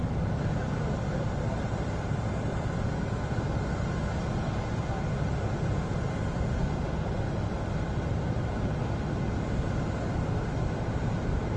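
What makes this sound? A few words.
ambient noise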